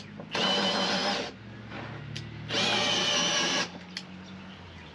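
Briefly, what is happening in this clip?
Cordless drill winding a slide-on camper's jack leg down, its motor whining in repeated runs.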